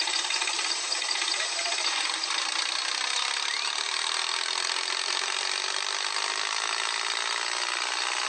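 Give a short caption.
Small electric motor and plastic gears of a toy tractor running with a continuous rattling whir.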